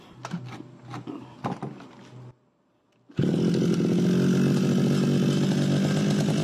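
A few clicks and knocks of handling, then after a short break the Stihl FR 3000 backpack brush cutter's two-stroke engine is running steadily from a bit under three and a half seconds in. The engine is running again after nine months' storage, with its spark plug cleaned and its clogged exhaust cleared.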